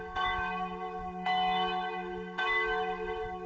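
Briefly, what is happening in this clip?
Large church bell (campanone), computer-driven, rung a distesa.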